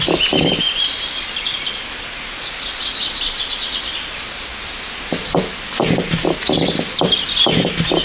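Stone roller knocking on a flat stone grinding slab as it crushes dried red chillies, about three strokes a second, stopping for a few seconds in the middle and then starting again. Birds chirp in the background.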